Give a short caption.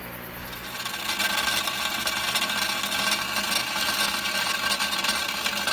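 Scroll saw running.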